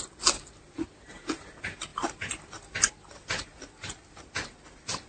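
A person chewing and crunching raw red onion close to the microphone: a string of short crisp crunches and wet mouth clicks, two or three a second.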